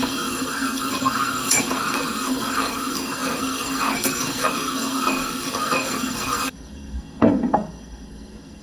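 Metal teaspoon stirring tea in a ceramic mug, scraping and clinking against the sides, with two sharper clinks. About seven seconds in, a single thump, the loudest sound, as the mug is set down on a wooden table.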